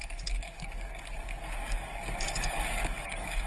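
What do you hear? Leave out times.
Mountain bike descending a dirt singletrack, heard from a helmet camera. Wind buffets the microphone in a heavy low rumble over a rushing noise from the tyres on dirt, with irregular clicks and rattles from the bike as it runs over bumps.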